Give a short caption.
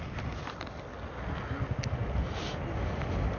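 Motorcycle engine running while riding, with wind buffeting the helmet-mounted microphone.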